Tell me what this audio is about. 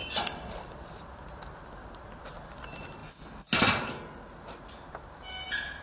Iron door is opened and closed
An iron door of a cemetery in Tyrol is opened and closed wile a woman walked in.